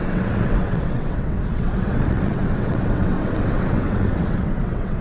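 Inside the cab of a Ford tow truck with a 7.3-litre diesel, driving slowly up a rough dirt trail: a steady engine drone mixed with tyre noise on gravel and light rattles from the cab.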